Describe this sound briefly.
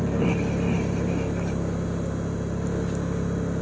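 Motorcycle engine running at a steady cruising pace, heard as an even low drone with a faint haze of road and wind noise.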